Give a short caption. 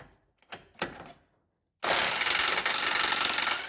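Cordless impact wrench hammering an engine mount bolt loose on a Honda CR-X.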